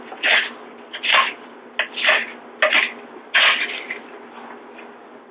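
Chef's knife chopping through a bunch of green onions onto a plastic cutting board: several separate cuts at an uneven pace, stopping about three and a half seconds in.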